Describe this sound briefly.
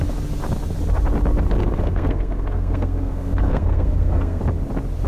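Storm wind buffeting the microphone with a heavy rumble, over rough seas breaking and splashing against a ship's hull in bursts of spray.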